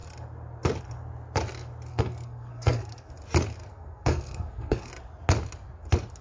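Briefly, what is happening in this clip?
Boxing gloves punching a free-standing reflex bag.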